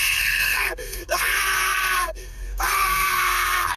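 A person screaming three times in a row, each scream held for about a second with short breaks between, the last one cut off suddenly.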